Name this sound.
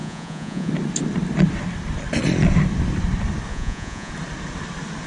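car door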